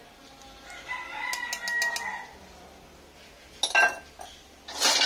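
A rooster crowing in the background, one pitched call of a second or so starting about a second in, followed by two short, loud chicken calls near the end.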